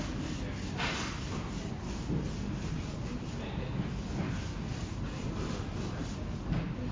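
Small paint roller rolled over a wall in repeated strokes, a faint rubbing hiss with each pass, the loudest right at the start and about half a second in.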